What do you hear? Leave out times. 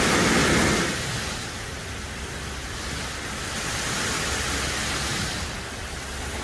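Brush gantry truck wash working on a semi tractor-trailer.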